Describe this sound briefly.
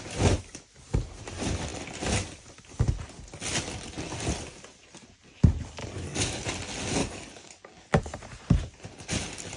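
Plastic shampoo bottles being set down one after another in a cardboard box: irregular knocks and thuds, with rustling in between.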